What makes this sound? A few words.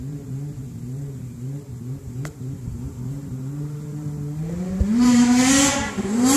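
snowmobile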